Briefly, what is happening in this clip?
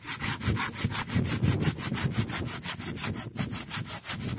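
Silky Gomboy folding pruning saw cutting into a birch pole: a long run of rapid, even back-and-forth strokes, a brief pause.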